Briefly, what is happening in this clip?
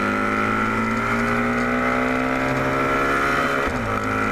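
Vintage racing motorcycle engine under hard acceleration, heard from on the bike.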